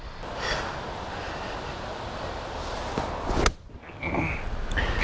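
A golf ball struck once off the tee with a pitching wedge: a single sharp click about three and a half seconds in, over a steady background hiss of wind.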